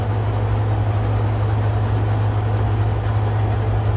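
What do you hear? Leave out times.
Steady low hum under a soft even hiss, the constant background noise of a small room.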